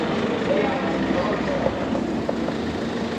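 Steady outdoor street noise with a low hum, and faint snatches of people's voices.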